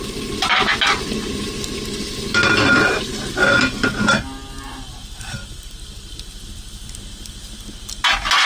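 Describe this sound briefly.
Eggplant frying and sizzling in a metal pot over a wood fire.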